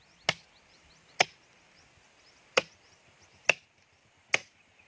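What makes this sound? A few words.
chopping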